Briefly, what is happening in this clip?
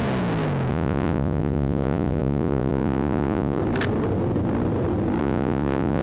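Several motorcycle engines running together, their pitches rising and falling as bikes rev and pull away past.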